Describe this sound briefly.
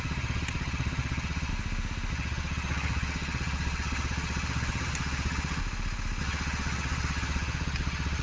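Yamaha Cygnus 125 cc single-cylinder scooter idling at a standstill, together with a double-decker bus's engine idling alongside. A steady, unchanging running sound.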